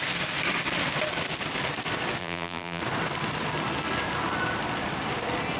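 French toast sizzling in oil in a nonstick frying pan just after being flipped: the hiss is loudest at first and then settles to a steady sizzle. Two sharp clicks come about half a second and a second in.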